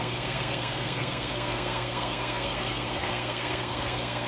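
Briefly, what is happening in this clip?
Aquarium filters running: a steady trickle of water with faint drips over a constant low hum.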